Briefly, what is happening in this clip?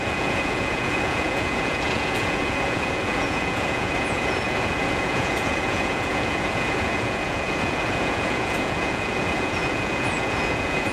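Class 33 diesel-electric locomotive's Sulzer eight-cylinder engine running as it moves slowly past, with two steady high whining tones over the engine noise.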